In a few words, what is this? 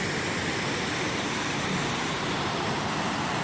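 waterfall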